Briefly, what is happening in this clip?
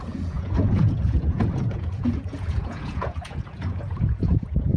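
Wind rumbling on the microphone aboard a small open boat on choppy water, with waves slapping the hull and scattered irregular knocks.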